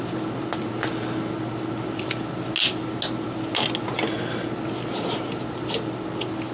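A few sharp, irregular clicks and taps of hands handling parts on a benchtop mini milling machine's table, the loudest about two and a half seconds in, over a faint steady hum.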